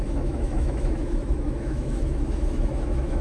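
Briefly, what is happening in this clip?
A steady low rumble of background noise.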